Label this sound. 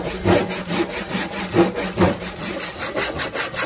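hand saw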